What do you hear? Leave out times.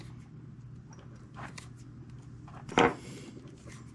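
Small clicks and scratches of stranded steel control cable and a thin metal splicing tool being handled.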